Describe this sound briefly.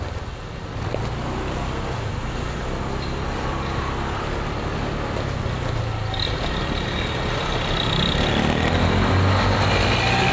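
Motorcycle on the move on a wet road: the engine runs at low speed.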